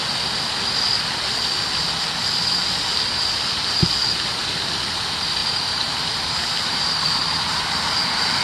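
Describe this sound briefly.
Distant road traffic: a steady hiss that swells and fades a couple of times as vehicles pass, under a steady high-pitched tone.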